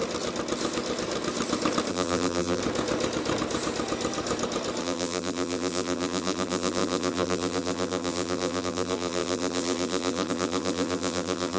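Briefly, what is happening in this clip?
Janome Skyline S9 sewing machine running steadily at speed during free-motion stitching: a fast, even rattle of needle strokes with no pauses.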